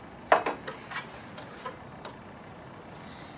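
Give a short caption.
Crowbar and hammer clanking against metal while gutter spikes are being pried out.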